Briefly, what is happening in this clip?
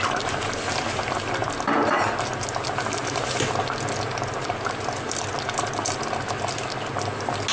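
Thick soy-and-cornflour chili sauce bubbling at a steady boil in a pan, with a constant fine popping of bubbles.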